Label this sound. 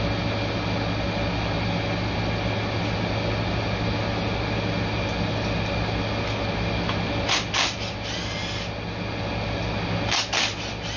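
cordless ratchet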